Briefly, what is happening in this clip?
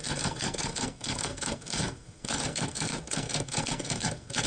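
Typewriter keys clacking in a rapid run.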